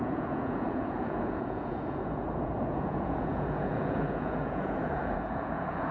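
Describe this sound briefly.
Jet engines of a Boeing 777-200ER running at low taxi thrust as the airliner rolls past: a steady rumbling jet noise.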